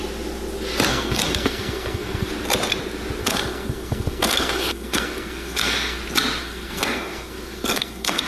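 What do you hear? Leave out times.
Cobbler's hand tools working on the bottom of a boot: irregular sharp clicks and taps, with a couple of longer scrapes, over a steady hum.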